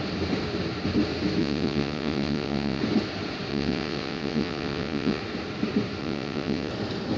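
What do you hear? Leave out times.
Passenger train running at speed, heard from aboard: a steady rumble of wheels on the rails with frequent irregular clacks and knocks.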